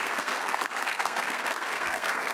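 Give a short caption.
Audience applauding, a steady round of many hands clapping.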